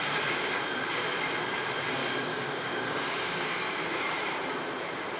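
Steady running noise of a train on the rails, with faint high wheel-squeal tones.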